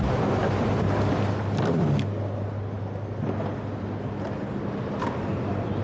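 Tennis court ambience: a steady low hum under an even background noise, with a brief louder sound about one and a half seconds in.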